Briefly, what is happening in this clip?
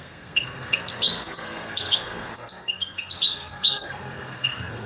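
A caged songbird sings in runs of short, sharp chirps, phrase after phrase with brief pauses between them.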